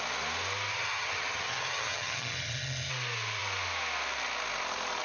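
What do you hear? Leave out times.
Warmed-up Toyota 3S-FE 2.0-litre inline-four idling, first quietly and muffled.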